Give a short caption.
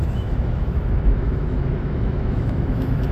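Steady low outdoor rumble.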